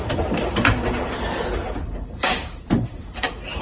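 Light clicks and taps of a screwdriver and parts being worked inside a Vaillant boiler's casing, with one sharp click about two and a half seconds in and a softer one just after.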